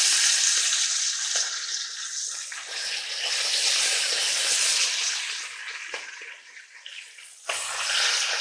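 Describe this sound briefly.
Chicken thighs sizzling as they are laid into hot olive oil over medium-high heat.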